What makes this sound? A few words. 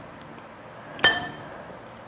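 spoon and bowl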